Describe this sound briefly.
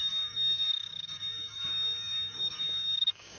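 Garrett handheld pinpointer alerting on a metal target in a dig hole: two short high beeps.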